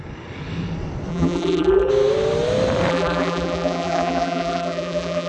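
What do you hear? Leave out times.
FPV quadcopter's brushless motors whining, heard from the onboard camera: two quick blips.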